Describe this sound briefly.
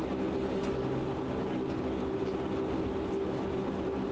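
Steady drone of a DHC-8 Q400's Pratt & Whitney PW150A turboprops and propellers at taxi power, heard inside the cabin: several steady humming pitches over an even low rumble.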